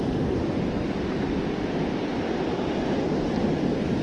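Surf breaking and washing up the beach, mixed with wind buffeting the microphone: a steady rushing noise with no let-up.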